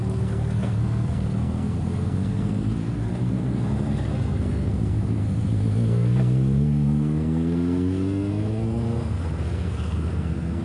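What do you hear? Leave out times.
A procession of touring motorcycles riding past one after another, their engines rising in pitch as bikes accelerate away in turn.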